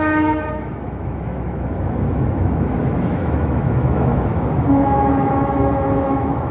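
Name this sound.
horn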